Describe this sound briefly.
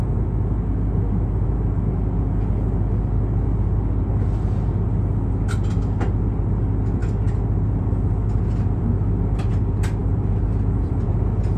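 Excursion boat's engine running steadily, a constant low hum, with a few faint clicks here and there.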